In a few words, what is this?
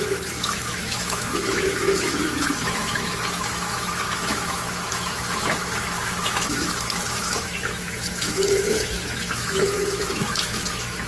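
water tap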